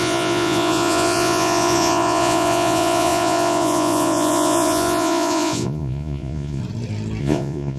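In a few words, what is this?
motorcycle engine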